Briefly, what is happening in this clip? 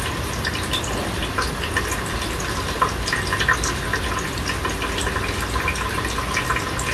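Light rain shower heard faintly from indoors through a window: many small scattered drips and taps over a soft steady hiss.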